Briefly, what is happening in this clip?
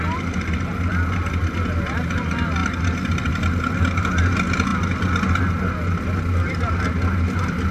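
A steady, unchanging low engine drone, with indistinct voices of people talking in the background.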